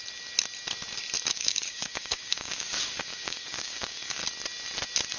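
Small screwdriver and the plastic parts of a Dyson cordless vacuum's cyclone unit clicking and scraping as it is taken apart by hand: a string of light, irregular ticks and rattles.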